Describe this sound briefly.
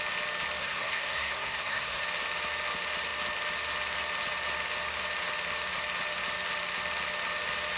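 Film projector running: a steady mechanical whir with a thin, constant high whine.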